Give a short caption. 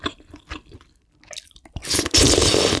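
Close-miked chewing and wet mouth sounds of someone eating kimchi stew with ramyeon noodles.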